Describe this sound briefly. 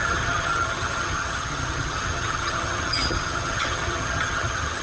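Onboard noise from an electric go-kart on an indoor track: a low rumble and a haze of hall noise with no engine note.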